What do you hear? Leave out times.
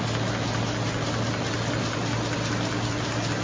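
FL Smithe RA WA envelope folding machine running: a steady mechanical clatter of rapid, even beats over a constant hum.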